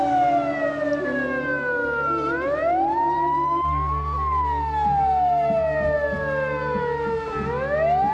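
Ambulance siren wailing: a long, slow fall in pitch followed by a quicker rise, the cycle coming round twice.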